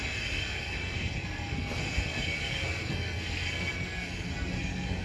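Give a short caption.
Empty freight wagons of a TasRail train rolling past, with a steady rumble and clatter of wheels on rail.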